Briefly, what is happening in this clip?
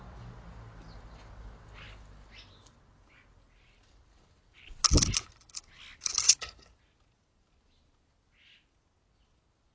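European starlings' short chirps and clicks over a bird table.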